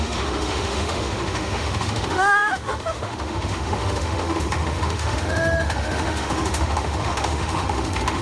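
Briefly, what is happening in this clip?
Big Thunder Mountain Railroad coaster train rumbling steadily along its track at speed.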